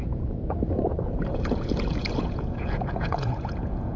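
River water sloshing and dripping around gloved hands as an old jar is lifted out at the surface. Many small splashes and drips sound over a steady low rush of water.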